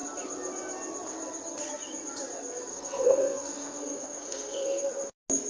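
Crickets chirping: a faint, steady, rapid high-pitched trill, with a brief dropout about five seconds in.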